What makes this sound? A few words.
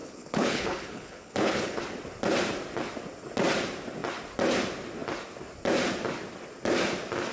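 fireworks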